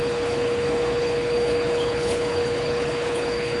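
Steady machinery drone of a drilling rig heard from inside its control cabin, with a constant mid-pitched whine that holds one pitch.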